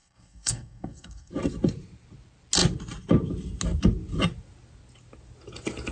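Slim aluminium drink can being opened: light clicks at the pull tab, a sharp pop about two and a half seconds in as the tab breaks the seal, then a few smaller clicks. Near the end come soft drinking sounds as it is drunk.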